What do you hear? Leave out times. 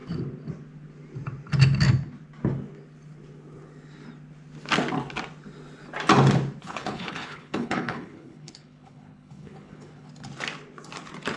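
Small metal engine parts and hand tools handled on a workbench: scattered clinks, clicks and light clatters, with some rustling of a parts bag, while the cylinder head and its nuts are fitted to a horizontal Minarelli 50cc scooter engine.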